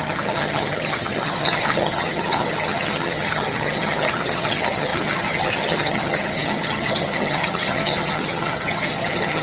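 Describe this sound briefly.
Decorative elephant-head indoor water fountain running, its water spilling from a shell-shaped bowl and splashing steadily into the basin below, over a steady low hum.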